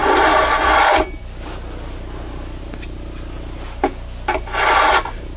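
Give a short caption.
Knife blade drawn through a pull-through knife sharpener with carbide and ceramic slots.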